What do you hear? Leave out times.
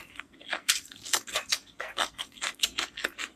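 Close-miked eating: a person chewing and crunching food.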